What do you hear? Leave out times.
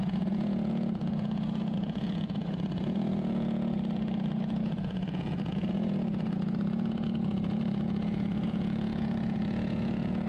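Winged outlaw racing kart's engine running hard and steady, heard onboard at full race speed.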